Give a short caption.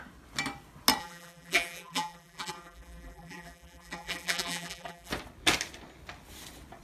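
A metal spoon stirring liquid jelly in a glass Pyrex measuring jug, clinking sharply against the glass over and over at irregular intervals.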